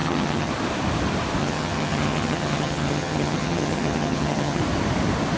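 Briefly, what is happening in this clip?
Ocean surf breaking and washing up the shore: a steady, even rush of waves.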